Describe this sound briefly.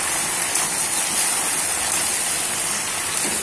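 Genjer (yellow velvetleaf) stalks and leaves sizzling steadily in hot oil in a wok over high heat, with a few light clicks of chopsticks against the pan as the greens are stirred.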